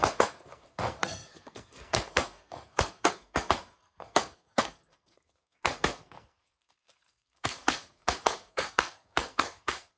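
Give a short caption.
Pistol fired in fast strings of shots, in groups with short pauses between.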